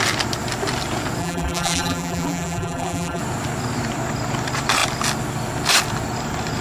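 Gift-wrapping paper being torn and crumpled off a long present in a few short rips, the loudest rip near the end.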